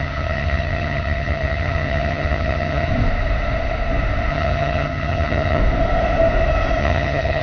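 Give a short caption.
Commuter train running at steady speed, heard from inside the car: a constant low rumble under a steady whine held on several pitches.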